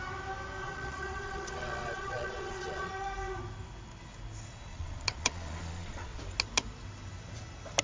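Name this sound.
mouse click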